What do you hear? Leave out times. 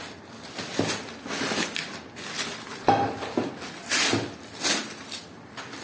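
Plastic wrapping crinkling and rustling as it is slit and pulled off an aluminium saucepan.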